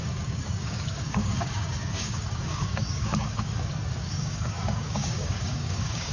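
Outdoor ambience: a steady high-pitched whine over a low rumble, with scattered light ticks and rustles and two brief rising chirps near the middle.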